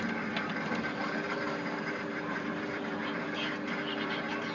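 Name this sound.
ride car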